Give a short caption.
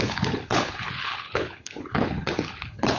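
Fireworks and firecrackers going off.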